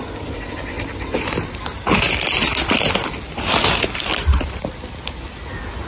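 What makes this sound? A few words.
footsteps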